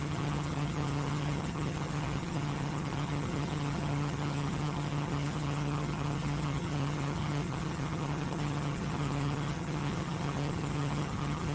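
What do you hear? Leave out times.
Helicopter in steady flight: a loud, even drone of engine and rotor with a strong constant low hum.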